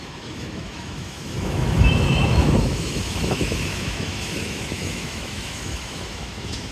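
Outdoor city ambience with a low traffic rumble that swells about one and a half seconds in and then fades slowly.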